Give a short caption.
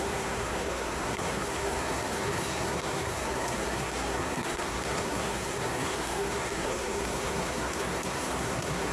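Fish fillets on aluminium foil sizzling as they grill: a steady hiss with scattered small pops and spits, over a steady low hum.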